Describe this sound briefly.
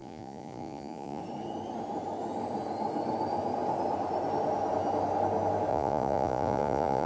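Indesit WIL 85 front-loading washing machine starting its spin cycle with two wet towels in the drum: a couple of clicks from the control knob.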